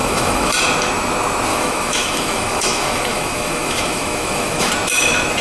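A handful of sharp little metallic clicks and taps, a second or more apart and the loudest about four and a half seconds in, as a hand tool works against the metal parts of a rear drum brake's backing plate and wheel cylinder.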